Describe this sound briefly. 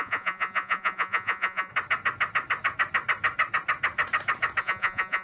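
Chukar partridge calling.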